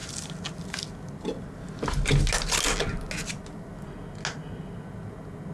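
Crunching, scraping handling noises of a young coconut being worked at with its opener tool and straw, bunched together about one and a half to two and a half seconds in, then one sharp click.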